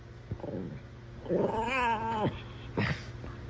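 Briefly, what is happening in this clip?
Small dogs play-fighting, vocalizing: a few short falling yips.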